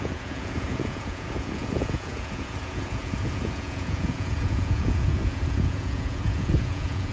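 Wind buffeting a phone's microphone, giving a gusty low rumble with a faint steady drone underneath.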